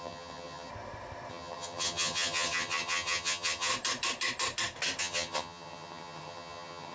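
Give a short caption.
Wood-turning gouge cutting a spinning, kiln-dried pine winged-bowl blank on a lathe.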